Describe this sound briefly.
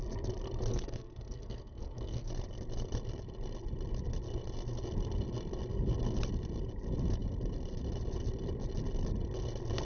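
Wind rumbling on the microphone of a bike-mounted camera, with the crunch and rattle of a mountain bike rolling over a gravel and dirt track and many small knocks from the bumps.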